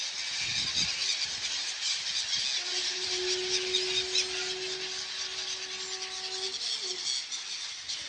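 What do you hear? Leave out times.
A large flock of gulls calling all at once in a dense chatter of high squeals.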